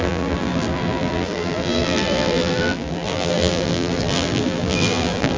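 Steady background hum of a busy mall food court, with faint distant voices.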